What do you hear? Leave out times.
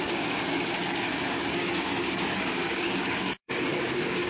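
Motor-driven molino grinding mill running steadily as it grinds chiles into mole paste.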